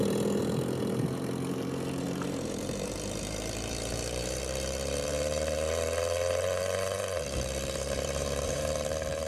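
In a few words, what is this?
car engine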